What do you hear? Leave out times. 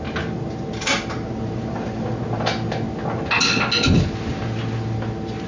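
Scattered light clicks and taps of hand work on a metal screw band clamp around an exhaust pipe guard.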